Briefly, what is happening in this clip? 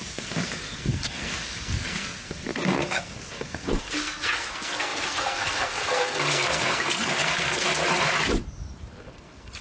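Chopped garlic and a tomato, carrot and pepper mixture sizzling in a large pan while being stirred with a metal ladle, with scrapes and knocks of the ladle against the pan.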